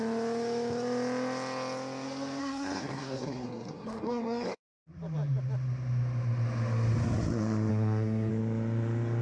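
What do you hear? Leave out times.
Historic competition car engines running hard as cars pass one after another, the first a Lancia Fulvia coupé's V4, with engine pitch rising on acceleration and dropping at gear changes and lifts.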